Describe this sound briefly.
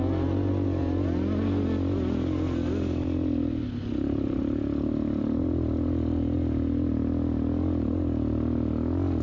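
Eagle Motorsport 250cc quad engine running under load on a rough dirt trail, its revs rising and falling with the throttle.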